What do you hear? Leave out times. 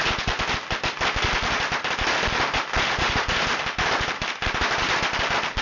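A long string of firecrackers going off on the ground: a continuous rapid rattle of sharp cracks, too close together to count, without a pause.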